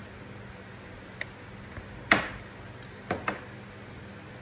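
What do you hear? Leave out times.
Metal spoon clinking and scraping against a ceramic soup bowl: a handful of sharp clinks spread out.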